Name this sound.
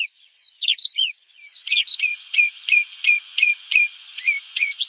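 songbird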